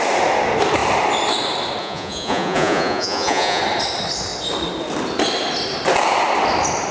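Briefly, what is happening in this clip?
Squash balls being struck and smacking off walls and floor, a string of sharp echoing impacts, over a murmur of voices in a large hall.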